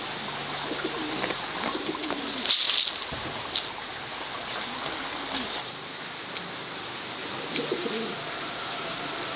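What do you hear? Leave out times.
Doves cooing.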